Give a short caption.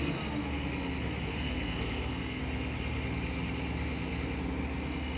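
Engine of a farm tractor running steadily, heard from inside its cab.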